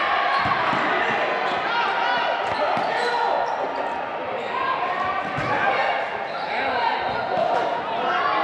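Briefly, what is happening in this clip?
Sounds of a basketball game in a large indoor gym: voices calling out across the court, with a few sharp thuds of the ball on the floor.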